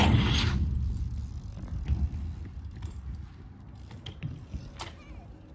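BMX bike rolling close by on a skatepark ramp: a loud rush of tyres on the ramp surface in the first second, then fading rolling noise with the rear hub's freewheel ratcheting as it coasts. A sharp knock about five seconds in.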